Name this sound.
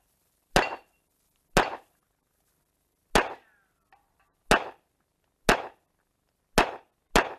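pistol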